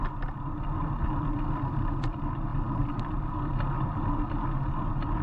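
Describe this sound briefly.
Steady wind and road noise from a road bicycle riding at speed, with air rushing over the handlebar-mounted action camera's microphone.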